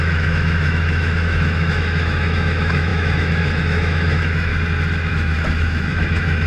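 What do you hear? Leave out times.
Bobcat skid-steer loader's diesel engine running steadily, heard from inside the cab.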